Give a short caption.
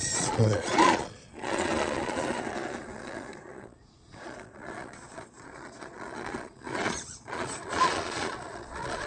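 Brushed 20-turn electric motor and geared drivetrain of a Redcat Gen8 RC rock crawler whining in short stop-start bursts as it crawls up and across wooden planks, with its tires scraping and rubbing on the wood.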